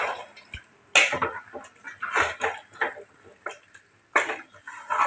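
A spatula stirring chicken masala gravy, thinned with water and mint paste, in a pressure cooker: faint, irregular wet strokes and scrapes against the pot, about one or two a second.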